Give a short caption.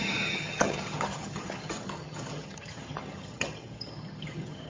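Wrestlers grappling on a gym wrestling mat.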